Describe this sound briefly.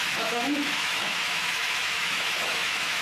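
Food frying in a pan on a gas stove: a steady sizzling hiss, with a few light utensil clicks.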